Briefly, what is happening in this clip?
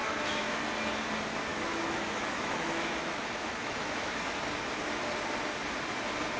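IMA BIMA 810 CNC woodworking machining centre running steadily: a loud, even spindle and dust-extraction noise with a faint whine as it machines a wood panel.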